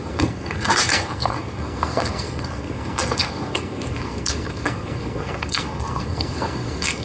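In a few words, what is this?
eating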